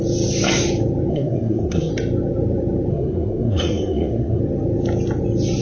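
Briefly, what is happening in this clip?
Steady low hum of a car idling, heard from inside the cabin.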